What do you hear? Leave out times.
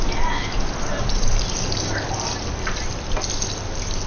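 Water sprinkling from the rose of a plastic watering can onto soil and leafy plants, a soft hiss that swells a couple of times.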